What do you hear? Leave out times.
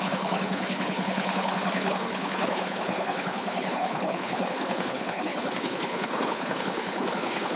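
Small horizontal single-cylinder diesel engine running steadily under load, driving a belt-driven chopper whose bladed rotor shreds fresh green leaves fed into its hopper. It makes a loud continuous mechanical running noise.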